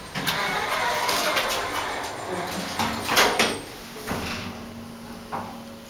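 Vintage Dover elevator starting a run after its floor button is pressed: the doors slide shut with a rumble, a louder clunk follows about three and a half seconds in, and a steady low hum sets in as the car begins to move.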